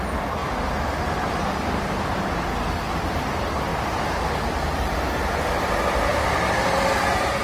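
Heavy city-street traffic with trams: a steady rumble of engines and tyres, with a faint tone swelling and fading again about six and a half seconds in.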